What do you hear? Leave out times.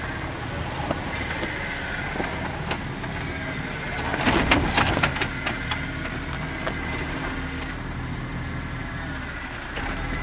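Jeep Wrangler engine running at low revs while crawling over a rocky trail, with scattered knocks and crunches as the tyres and a towed off-road trailer climb over rock.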